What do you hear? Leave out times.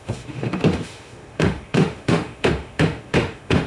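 A tray of silicone cupcake molds filled with cold-process soap batter being rapped against the countertop: a few light knocks.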